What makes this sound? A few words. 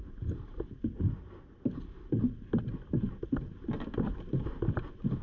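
footsteps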